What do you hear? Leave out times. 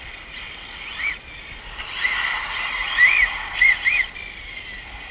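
The distant whine of an RC car's 2200kv brushless electric motor, rising and falling in pitch as the throttle is worked through the corners.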